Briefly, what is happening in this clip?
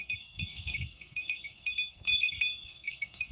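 Small bell on a goat's collar jingling continually as the goat grazes and moves, with soft low bumps and rustles underneath.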